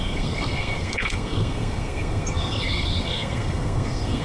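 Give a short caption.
Outdoor ambience of birds chirping in quick little trills over a steady hiss, with a few short wet smacking clicks of lips kissing.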